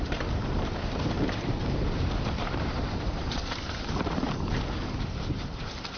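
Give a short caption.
Wind rushing over the microphone and tyres rolling on a dirt trail as a full-suspension mountain bike is ridden, with scattered clicks and knocks from the bike over bumps.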